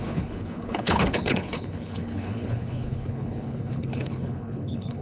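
A cluster of knocks and clatter about a second in as a bass is landed and handled with the net on the kayak. Under it a steady low electric hum from the kayak's trolling motor grows stronger about halfway through.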